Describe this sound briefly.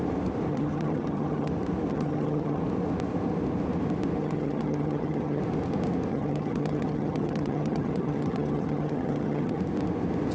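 Steady low drone of an airliner cabin in cruise flight: engine and airflow noise.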